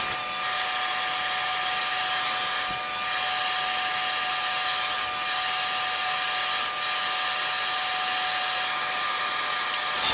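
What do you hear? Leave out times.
Table saw with a stacked dado blade running steadily with a constant whine, biting into a turned canary wood and bloodwood hollow form in short irregular cuts as the piece is rotated on a jig.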